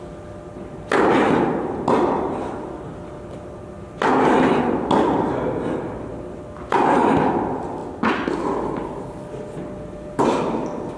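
Tennis balls struck with rackets during a rally: four sharp pops about three seconds apart, each followed by a softer knock about a second later. Each one rings out in the long echo of a large indoor tennis hall.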